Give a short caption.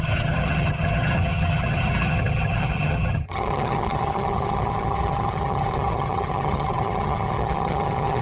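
BMW GS adventure motorcycle engine running under way on a gravel track, heard through a camera mounted on the bike, with a heavy low rumble.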